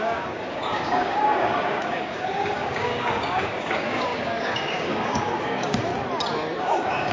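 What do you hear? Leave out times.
Live game sound in a gymnasium: a basketball bouncing on the hardwood court amid steady crowd chatter, echoing in the large hall.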